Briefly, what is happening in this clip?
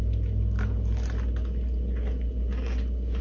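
A person biting into and chewing a warm, buttered zucchini cheddar drop biscuit with a crisp crust: soft, irregular crunching and mouth sounds over a steady low hum.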